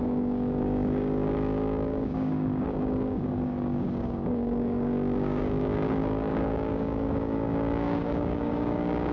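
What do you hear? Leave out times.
KTM 990 Super Duke's V-twin engine running at steady cruising revs while riding, its note drifting slightly up and down, with a few brief dips and rises in pitch.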